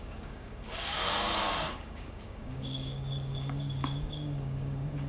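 A cat hissing sharply for about a second, then, after a short pause, a low, steady growl lasting several seconds: a cat threatening another.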